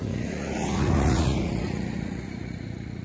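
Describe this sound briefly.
A motor vehicle passing by.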